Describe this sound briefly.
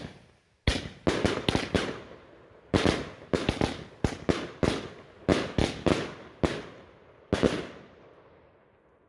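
A 16-shot 20 mm titanium salute firework cake firing. It sets off a rapid, uneven series of loud, sharp bangs with short echoing tails, ending in one last bang after a brief gap.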